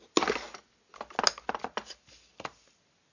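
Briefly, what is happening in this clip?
Hands rummaging in a wooden drawer of craft supplies.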